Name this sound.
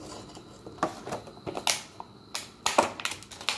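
plastic container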